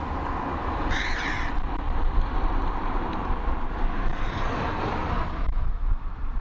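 Wind rumbling on the microphone, with a bird calling about half a second in and a fainter call a few seconds later.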